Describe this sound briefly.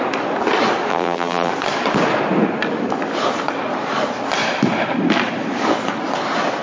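Ice hockey shooting drill: sharp, irregular cracks of stick on puck and puck against a goaltender's pads, over the scrape of skate blades and pads on the ice.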